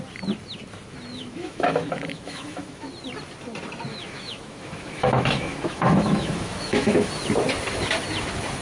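Chickens: many short, high, falling peeps repeated throughout, with clucking. A few louder sharp sounds come about two, five and six seconds in.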